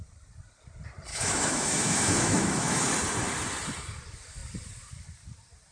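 Surf at the water's edge: about a second in a wave breaks and its foaming wash hisses loudly up the sand, then fades over a few seconds. Wind buffets the microphone throughout.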